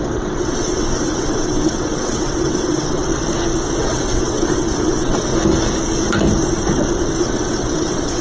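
Steady low electrical hum of room tone, with a few light clicks and taps of materials being handled, the sharpest about six seconds in.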